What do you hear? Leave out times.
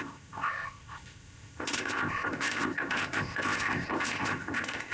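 Hand socket ratchet clicking in runs of strokes as the radiator mounting bolts are tightened.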